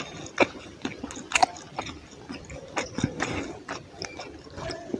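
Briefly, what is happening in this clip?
Close-miked mouth sounds of eating fish curry and rice: chewing with irregular sharp smacks and clicks of the lips and mouth.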